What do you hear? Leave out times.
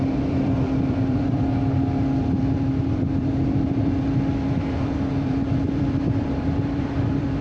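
Honda CB400 Super Four inline-four engine running at a steady pitch while riding at an even speed, under a constant rush of wind noise.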